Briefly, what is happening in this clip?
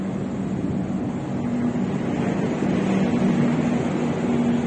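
LHB passenger coaches of the Howrah–SMVB Duronto Express rolling past a platform: a steady rumble and rush of wheels on rails, with no distinct rail-joint clicks.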